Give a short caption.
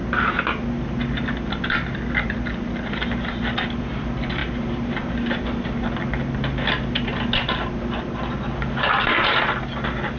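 Hard plastic model-car parts and clear plastic packaging handled: irregular clicks, taps and crinkles as the pieces are pulled apart and freed from twist ties.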